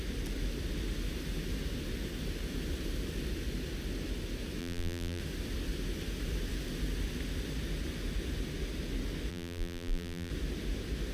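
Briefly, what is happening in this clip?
Loud, steady roar of white water rushing over and below a river dam, a deep rumble under an even hiss.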